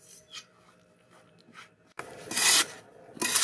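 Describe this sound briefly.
Long-handled metal spade scraping and chopping into dry sandy soil.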